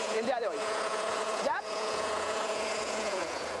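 Countertop blender running steadily, puréeing a salsa of roasted tomatoes, chiles and toasted sesame, then switched off near the end.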